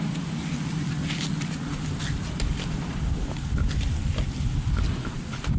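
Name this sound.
wind noise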